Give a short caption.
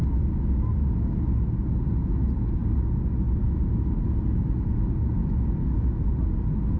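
Steady low rumble of an airliner cabin, engine and airflow noise, with a faint steady whine above it.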